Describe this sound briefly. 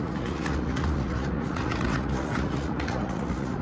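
Lid of a cardboard product box being lifted off and set aside, with light papery rustling and a few sharp taps and clicks of card, over a low steady background hum.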